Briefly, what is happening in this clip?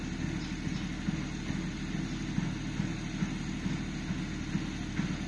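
A steady, low, engine-like mechanical hum at an even level.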